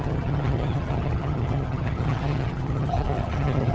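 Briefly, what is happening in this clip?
Mercury 90 outboard motor running at a steady cruising speed, with water rushing past the hull and wind on the microphone.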